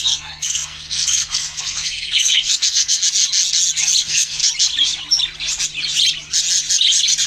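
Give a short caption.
Caged budgerigars chirping in a dense, rapid, unbroken stream of high chirps and squawks.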